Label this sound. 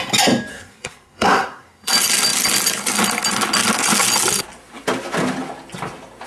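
cereal pouring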